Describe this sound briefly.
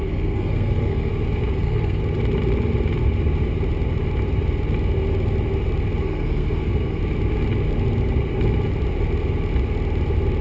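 A 1974 Cessna 172's four-cylinder Lycoming engine and propeller running steadily in flight, heard as a constant drone inside the cabin.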